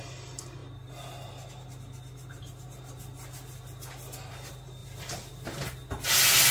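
Steady low hum in a kitchen with faint clicks of handling, then a short, sharp hiss lasting about half a second, about five and a half seconds in.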